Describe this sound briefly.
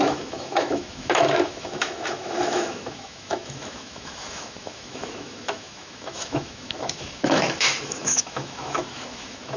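Domestic electric sewing machine top-stitching fabric. It runs in three bursts.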